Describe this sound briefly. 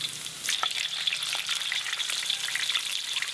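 Food frying in hot oil in a wok.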